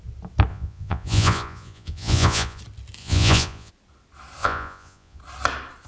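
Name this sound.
water tap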